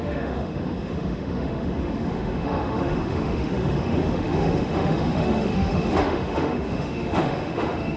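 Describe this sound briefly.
A New York City Subway R142-series train arriving, growing louder as it comes in.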